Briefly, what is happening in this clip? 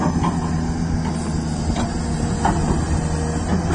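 L&T-Komatsu tracked excavator's diesel engine running steadily as the machine digs and lifts a bucket of soil, with a few sharp knocks from the bucket and boom.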